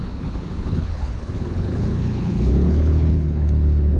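Motor scooter engine running under way, with wind buffeting the microphone. About two seconds in the engine note comes up louder and then holds steady as the scooter pulls along.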